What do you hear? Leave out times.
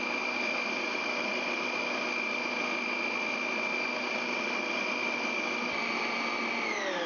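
Electric mixer grinder motor running at a steady high whine as it beats cake batter in its jar.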